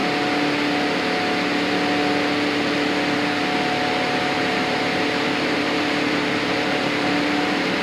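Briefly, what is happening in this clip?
Cabin noise of a Boeing 787-8 climbing after takeoff, heard beside its Rolls-Royce Trent 1000 engine: a steady rush of air and engine noise with a few faint humming tones.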